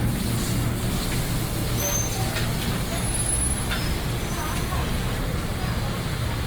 嘉義東市場, Chiayi City - Walking in the very old market
Walking in the very old market, Traffic sound
West District, Chiayi City, Taiwan, 18 April